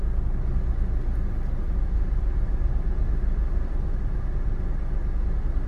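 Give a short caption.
Steady low rumble of background noise, even throughout, with no distinct stamping knocks.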